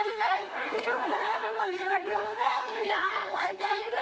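A group of women singing together in chorus, their voices overlapping, with chatter mixed in.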